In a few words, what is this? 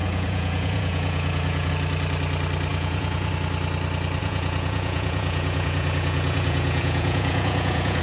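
tractor engine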